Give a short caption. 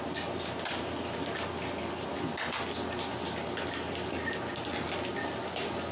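Ragdoll kittens playing with a hanging coiled spring toy: scattered light clicks and taps from the spring and their paws over a steady hiss.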